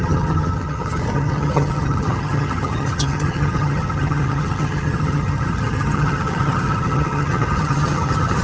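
A boat's engine idling with a low, even drone, with a couple of faint ticks over it.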